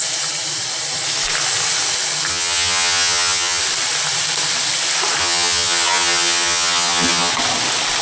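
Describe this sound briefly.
Potato-crusted cheese hot dogs deep-frying in hot oil in a pan.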